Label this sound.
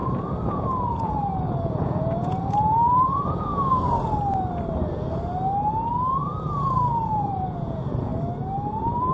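siren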